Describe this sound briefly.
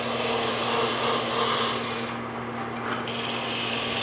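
A curved, sandpaper-lined block and chalk rubbed against a wooden sphere spinning on a wood lathe, a hissing rub that marks the sphere's high points.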